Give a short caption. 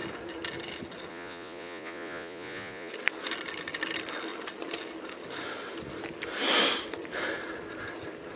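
Bicycle ridden on a tarmac lane: rapid mechanical ticking and rattling from the freewheel and frame over the road surface, over a steady low hum.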